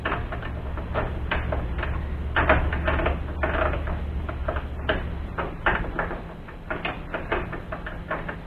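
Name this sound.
hand tools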